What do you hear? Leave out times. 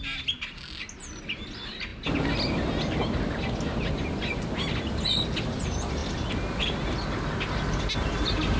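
White-backed vultures squabbling over a carcass: a dense run of short squealing and chirping calls.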